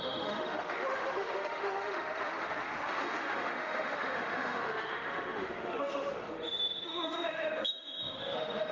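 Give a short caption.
Basketball being dribbled on a gym floor, with voices of players and spectators echoing in a large sports hall.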